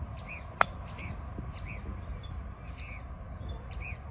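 A golf club strikes a golf ball once, a single sharp click about half a second in. Small birds chirp repeatedly throughout, over a steady low background rumble.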